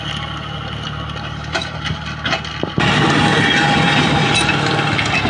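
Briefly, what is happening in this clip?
John Deere tractor's diesel engine running steadily under load as it pulls a disc plough through dry soil, with a few sharp knocks.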